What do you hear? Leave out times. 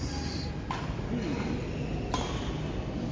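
Badminton racquets striking a shuttlecock back and forth in a rally.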